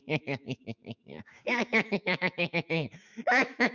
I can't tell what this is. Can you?
Try-hard mischievous laugh.
Voice, Laugh, Wheeze, Happy-Laugh, Creepy-Laugh, Laughing